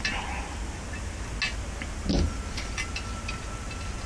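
A few faint, scattered clicks and ticks from hands handling a thin LED strip and its tape backing. The two loudest come about a second and a half and two and a half seconds in.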